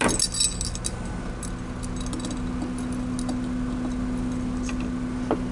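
Light metal clicks and clinks as a stylus-pressure gauge is set against a record changer's tonearm and cartridge, clustered about half a second to a second in, with one faint click near the end. A steady low hum runs underneath.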